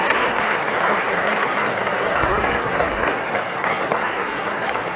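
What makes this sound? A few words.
applause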